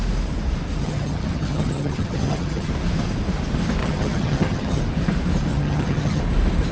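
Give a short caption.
Freight train rolling on the rails.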